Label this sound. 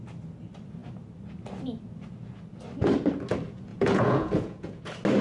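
footsteps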